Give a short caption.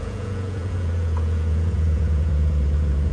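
2015 Corvette Z06's supercharged 6.2-litre LT4 V8 cold-starting.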